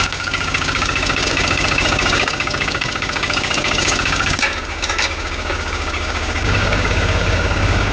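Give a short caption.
A tractor's diesel engine runs throughout, its loudness swelling and easing a few times.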